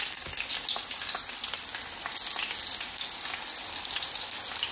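Eggplant slices frying in hot oil: a steady sizzle full of small pops and crackles. The eggplant gives off a lot of water, and since the slices were not dried, the oil spits.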